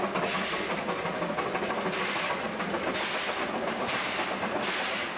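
Narrow-gauge steam locomotive working slowly through a yard, its exhaust chuffing about once a second and gradually quickening as it gets under way, over a steady background of hiss and running gear.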